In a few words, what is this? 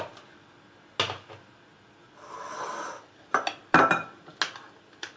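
spoon and bowl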